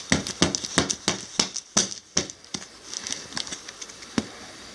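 Scissor points jabbing and scraping at the taped seam of a cardboard box: a quick run of sharp taps, about four a second, for the first two and a half seconds, then a few fainter ticks.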